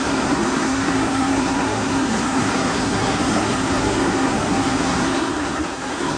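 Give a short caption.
Motorboat engine running steadily under way.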